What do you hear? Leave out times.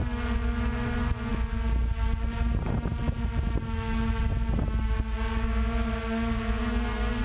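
The six electric motors and propellers of a DJI F550 hexacopter humming, close up, with wind buffeting the microphone.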